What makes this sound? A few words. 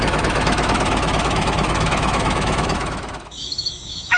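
tractor engine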